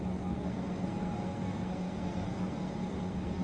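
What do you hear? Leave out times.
Steady hum and rumble aboard an SMRT Kawasaki C151 metro train.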